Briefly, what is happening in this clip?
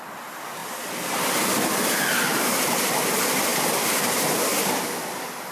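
A train passing the platform at speed without stopping.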